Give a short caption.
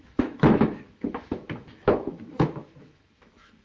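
Fistfight: an irregular run of heavy thuds and smacks from punches and bodies crashing against furniture, with scuffling between.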